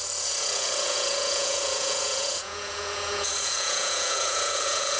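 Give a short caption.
A narrow turning chisel cuts grooves into a spindle of pale wood spinning on a Draper variable-speed mini wood lathe. The cut makes a continuous scraping sound, broken by about eight short pauses as the tool lifts off the wood, over a low steady hum from the lathe.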